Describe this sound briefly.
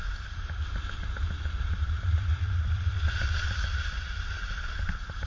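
Wind buffeting a helmet-pole action camera's microphone on a fast snowboard run.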